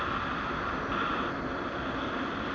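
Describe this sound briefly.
Riding noise on a 1994 BMW F650 motorcycle: steady wind rushing over the microphone with the engine underneath.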